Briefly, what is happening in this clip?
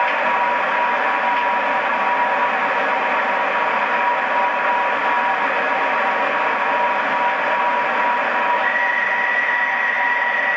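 Sound decoder of an LGB 20755 G-scale class 139 electric locomotive model playing the loco's running sound through the model's small speaker: a steady hiss of running noise with a constant whine.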